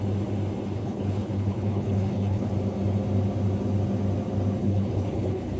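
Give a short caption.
Daewoo DWD-FT1013 front-loading washing machine running in its spin program with a steady low hum.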